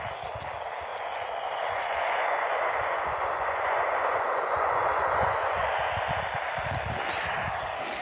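Static hiss from a Midland weather radio's small speaker, tuned to a NOAA weather channel with no clear signal coming through; the hiss swells in the middle and eases near the end.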